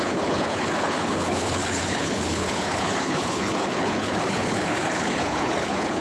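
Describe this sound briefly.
Canadian Pacific freight train passing at speed.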